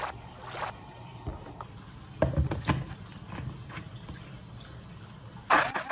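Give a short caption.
A few clicks and a dull knock as the lid of a portable blender cup is handled and screwed on.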